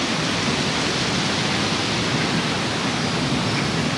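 Steady, even hiss of outdoor background noise, with a few faint ticks.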